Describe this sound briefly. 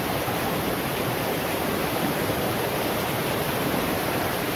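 A shallow, fast-flowing rocky stream rushing and splashing over boulders, a steady even rush of water.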